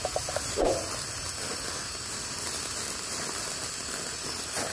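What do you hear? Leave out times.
Steady high chirring of insects, with faint scattered clicks and crackles from the wood fire under the simmering clay pot.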